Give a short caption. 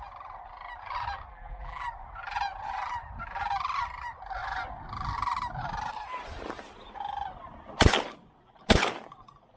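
A large flock of sandhill cranes calling overhead.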